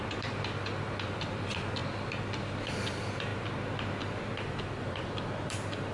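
Youha The Ins wearable breast pump's motor running, ticking rapidly at about four clicks a second over a low steady hum.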